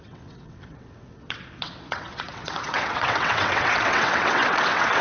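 Audience applause: a few scattered claps about one and a half seconds in, swelling into steady applause from about three seconds in.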